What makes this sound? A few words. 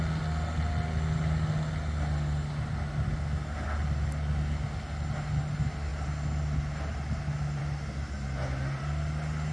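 engine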